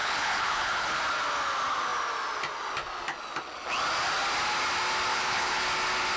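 Handheld electric drill boring a hole through a wooden handle blank. The motor's whine sinks in pitch as the bit bites, drops off for about a second and a half with a few light clicks, then spins back up to a steady whine.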